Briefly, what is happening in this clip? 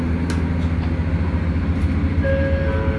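Diesel railcar pulling away from a station, heard from inside the car: its engine runs with a steady low hum as the train gathers speed.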